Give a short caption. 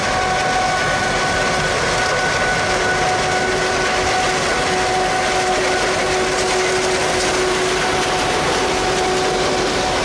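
Claas Jaguar 990 forage harvester chopping maize: a loud, steady machine noise with a constant whine held throughout.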